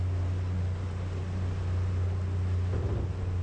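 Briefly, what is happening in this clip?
Small passenger ferry's engine running with a steady low drone, under a constant rush of water.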